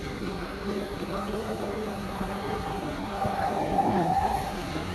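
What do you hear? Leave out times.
Go-kart engine heard from onboard, its pitch falling as the driver lifts for corners and rising again as it accelerates.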